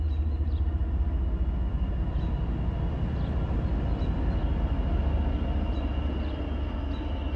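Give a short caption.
N scale model grain train rolling past on the layout track.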